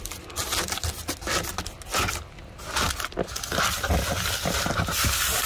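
A fabric-covered Reflectix window cover, foil-faced bubble insulation, crinkling and rustling in irregular bursts as it is pushed and pressed into a van window by hand.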